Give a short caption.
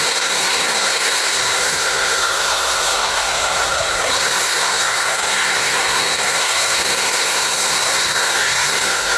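Handheld electric circular saw cutting along a wooden boat plank.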